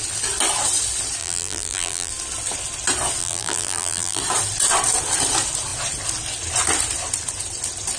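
A spatula stirring and scraping around a metal kadai of thin fish curry, with about a dozen short scrapes at irregular intervals. A steady sizzling hiss from the hot gravy sits underneath.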